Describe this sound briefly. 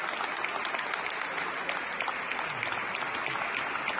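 An audience applauding.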